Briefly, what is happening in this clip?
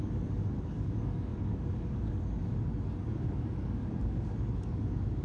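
Aircraft cabin noise in flight: a loud, steady rumble of engines and rushing air, with a faint held hum above it.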